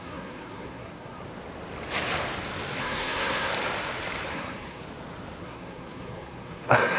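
Small waves washing onto a sandy beach, with wind on the microphone. The surf noise swells for a few seconds around the middle. Laughter breaks in just before the end.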